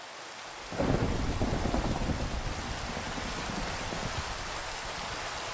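Steady rain falling, then a roll of thunder that breaks in suddenly about half a second in and slowly dies away over several seconds while the rain goes on.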